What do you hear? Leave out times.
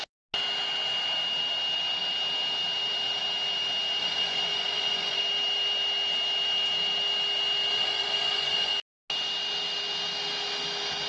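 CNC router spindle running with a steady high whine while its small bit cuts into a wooden board, carving a relief.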